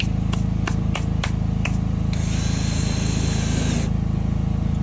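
A quick series of six sharp clicks or ticks in the first two seconds, then a hiss lasting about a second and a half, over a steady low mechanical hum.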